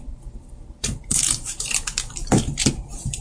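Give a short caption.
Light clicks, taps and scrapes of hard plastic statue pieces being handled and pushed into place.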